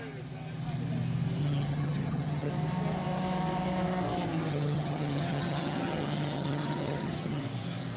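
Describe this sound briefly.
A pack of stock cars racing past on an oval track, several engines running hard at once.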